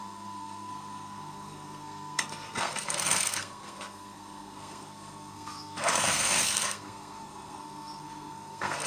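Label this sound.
sewing machine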